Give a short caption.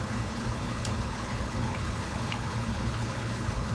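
A steady low mechanical hum, with a few faint clicks of a wooden spatula against a frying pan where egg with shrimp is cooking.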